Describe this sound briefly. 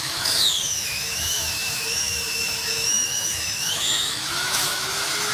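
Angle grinder grinding a wooden root stump, its motor whine dipping and recovering in pitch as the disc is pressed into the wood.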